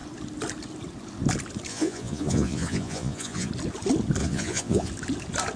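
Small choppy waves lapping and slapping irregularly, with wind on the microphone.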